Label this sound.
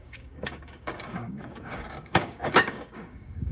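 hand tools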